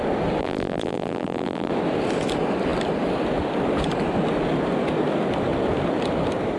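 Steady rushing of river water, with a few faint ticks scattered through it.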